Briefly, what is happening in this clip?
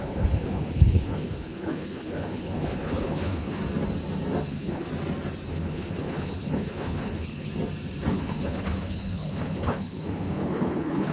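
Handheld gas torch on a screw-on gas canister burning with a steady roaring hiss as it scorches wood.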